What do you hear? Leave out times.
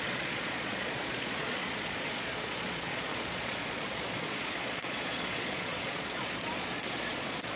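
Steady rain falling on floodwater covering a street, an even hiss of drops on standing water.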